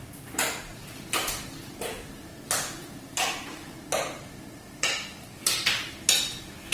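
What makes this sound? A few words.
slime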